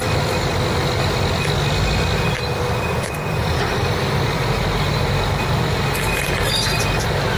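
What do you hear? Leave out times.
Side-loader garbage truck's engine running at a distance, a steady low rumble.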